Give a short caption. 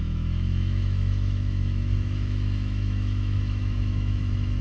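Polaris Sportsman 500 HO ATV's single-cylinder four-stroke engine running under load while its front plow pushes snow.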